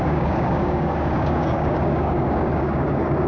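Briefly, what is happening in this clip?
Cabin noise of a Boeing 737-800 at cruise: a steady rush of air along the fuselage over the low hum of its CFM56 engines, heard from a window seat.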